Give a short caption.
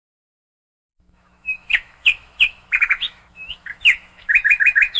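A bird chirping.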